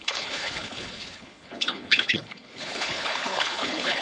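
Seawater splashing and sloshing at a boat's stern as a hooked Spanish mackerel is hauled in alongside, with a few sharp splashes about two seconds in.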